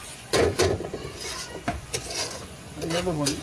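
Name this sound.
frying food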